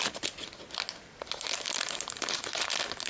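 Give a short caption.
Clear plastic packaging crinkling in the hands.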